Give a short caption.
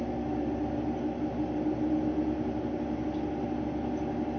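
Steady hiss of a lampworking bench torch flame over a constant machine hum.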